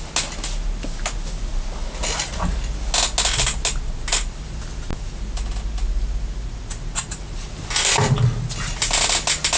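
Handling noises at a table: a book's pages turned, then small objects moved about, a scatter of light clicks and rustles with one sharper knock about eight seconds in.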